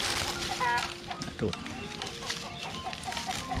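Chicken clucking, with a short pitched cackle about a second in, over the rustle and crackle of clove-tree leaves and twigs being handled; a brief laugh comes at the start.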